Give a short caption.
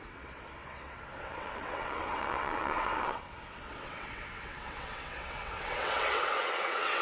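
Lufthansa Airbus airliner's twin jet engines on landing approach.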